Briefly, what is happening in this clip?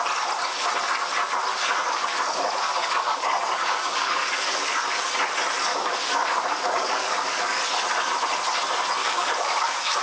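Unimig Razor Cut 45 plasma cutter.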